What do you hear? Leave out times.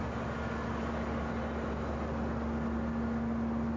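Steady cabin noise of a Boeing 717 airliner in flight: the rush of airflow with the hum of its rear-mounted Rolls-Royce BR715 turbofans.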